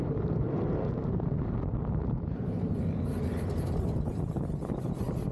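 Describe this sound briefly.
Sandrail engine running hard under load over the sand.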